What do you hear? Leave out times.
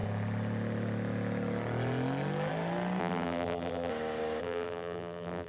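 Off-road race buggy's engine revving hard under load as the buggy climbs a muddy bank.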